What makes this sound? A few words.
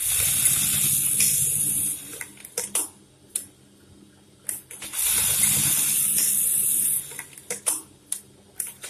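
sewing machine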